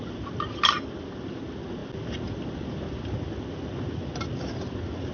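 Metal kitchenware clinking on a bowl: one sharp clink about a second in, then a few faint light taps, over a steady background hiss.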